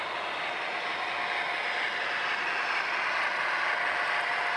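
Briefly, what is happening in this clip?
O-gauge model train, a pair of diesel locomotives pulling hopper cars, running past: a steady mechanical whir and clatter of motors, gears and wheels on the track. It grows louder as the train comes close, over a steady thin whine.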